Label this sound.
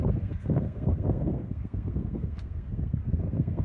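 wind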